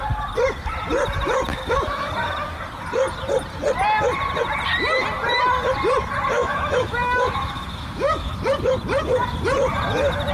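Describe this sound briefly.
Dogs yapping and yipping in many short, rapid calls.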